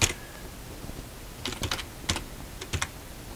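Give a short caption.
Typing on a computer keyboard: scattered key presses in short clusters.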